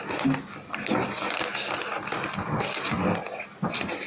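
Coloured pencil scratching across paper in many short strokes, as waves are coloured onto a folded paper boat.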